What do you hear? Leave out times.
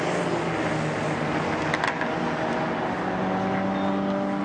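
Engines of small race cars running hard on a circuit, several at once, their pitch climbing and dropping as they accelerate, shift and pass by.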